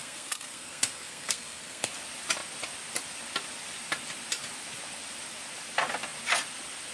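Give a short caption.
Hand-tool work on wood: irregular light taps and knocks.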